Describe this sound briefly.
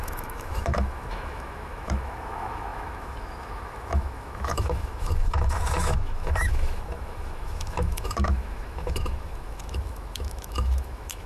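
Irregular sharp taps and knocks of birds moving and pecking on a wooden bird table and birdhouse, over a low rumble that swells and falls unevenly.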